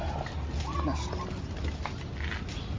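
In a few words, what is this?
fowl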